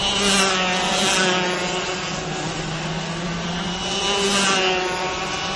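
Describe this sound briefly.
Two-stroke racing kart engines passing at speed, one after another.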